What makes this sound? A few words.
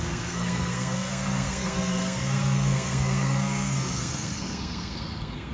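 vehicle engine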